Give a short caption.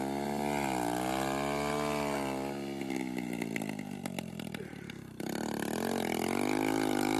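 Small motorcycle engine revving hard under load.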